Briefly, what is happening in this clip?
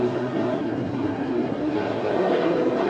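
Engines of a pack of vintage-bodied dirt track race cars running at speed around the oval, their pitches rising and falling as they go through the turns.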